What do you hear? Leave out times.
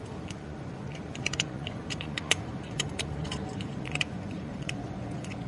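Cats crunching dry kibble.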